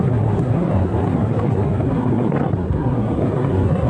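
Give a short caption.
Motorcycle engine running steadily while being ridden along a road, mixed with wind rushing over the microphone.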